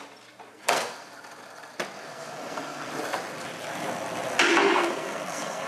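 Skateboard wheels rolling over a smooth floor, with two sharp board knocks about a half and one and a half seconds in and a louder stretch of rolling noise about four and a half seconds in.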